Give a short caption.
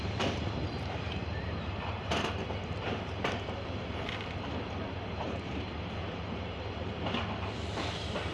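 Passenger coach rolling slowly through a station, heard at its open door.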